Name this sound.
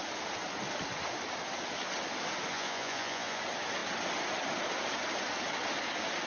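ocean surf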